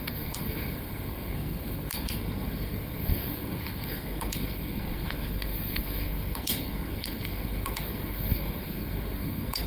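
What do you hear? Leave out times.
Small slide switches and tactile push buttons on an FPGA development board being flicked and pressed: sharp, short clicks at irregular intervals, some in quick pairs.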